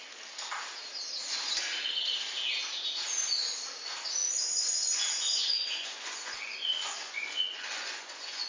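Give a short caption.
Show soundtrack of high bird-like chirping and fluttering, with rapid clicking throughout and nothing in the bass.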